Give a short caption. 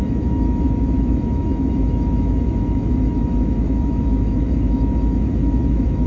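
Airbus A321neo's jet engines at take-off thrust: a loud, steady rumble with a steady high whine on top.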